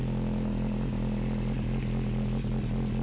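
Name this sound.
motorcycle exhaust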